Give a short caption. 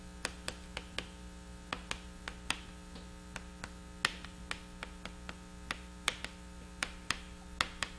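Chalk tapping and scratching on a blackboard as characters are written: many short, sharp ticks throughout.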